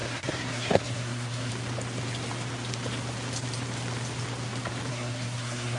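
Steady rain falling on a wet patio and potted plants, with a short brief sound about a second in.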